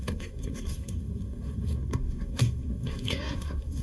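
A stack of trading cards being thumbed through in the hand: faint clicks and light scrapes of card edges sliding over one another, with one sharper click about two and a half seconds in.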